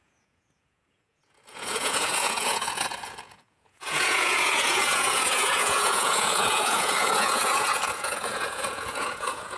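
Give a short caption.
Plastic toy double-decker bus whirring as it is pushed along dirt by hand: two short pushes.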